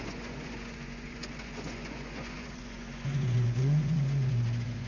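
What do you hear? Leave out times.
Off-road 4x4 jeep engine revving in three hard surges that rise and fall in pitch, with a steady engine hum beneath: a vehicle stuck in slippery mud trying to pull free.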